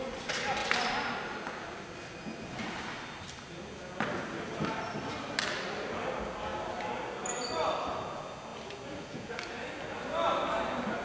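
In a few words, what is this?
players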